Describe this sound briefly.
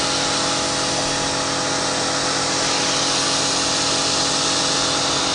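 Kärcher K5 Premium Home electric pressure washer running under load: a steady motor-and-pump hum under the hiss of the high-pressure water jet spraying the metal balustrade panels.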